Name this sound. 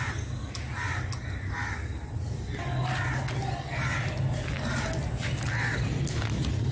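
crow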